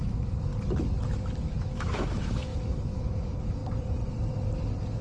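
Wind rumbling on the microphone aboard a small fishing boat, with a faint steady hum underneath.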